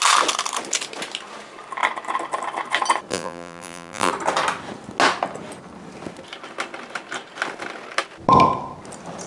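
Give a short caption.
Dried gentian root pieces tipped from a crinkling plastic bag into a plastic bucket.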